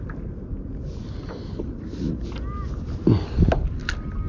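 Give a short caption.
Hobie kayak under way on calm water: a steady low rumble of water moving along the hull, with scattered light clicks and knocks from the boat and tackle.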